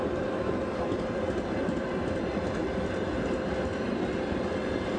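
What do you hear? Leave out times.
GE TE33A diesel locomotive approaching at the head of a freight train, its engine getting louder.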